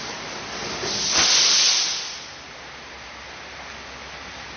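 Steel reinforcing bars scraping and sliding over paved ground as they are dragged off a truck: one loud rush of metal-on-stone scraping lasting about a second, starting about half a second in, with a sharp knock at its start.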